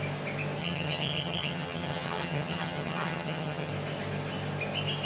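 A steady low machine hum from a running motor or engine, with a bird twice giving a quick rising series of high chirps. Two light clicks come about halfway through as the pot and its tile shards are handled.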